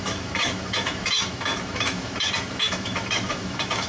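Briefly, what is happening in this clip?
Ratchet turning a pipe tap by hand in a hole in a cast aluminium intake manifold: irregular metallic clicks and scrapes as the threads are cut.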